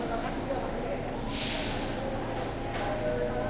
Subway, passing, brake squeaks, annoucements, NYC (June 2012)
Passing subway, NYC. Sony M10. 2012.